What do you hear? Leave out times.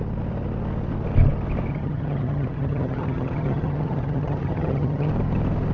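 Harley-Davidson Road Glide's V-twin engine running steadily at cruising speed, with road and wind noise.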